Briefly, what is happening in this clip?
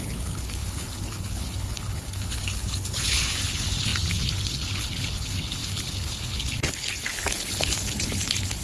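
Halved red bell peppers sizzling in grill pans on the hot top of a small portable wood stove, a steady crackly sizzle full of fine ticks.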